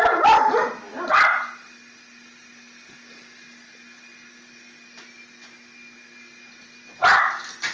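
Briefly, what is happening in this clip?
Pet dogs barking in repeated bursts of one to four barks with pauses between, excited by a toy helicopter. A faint steady high whine.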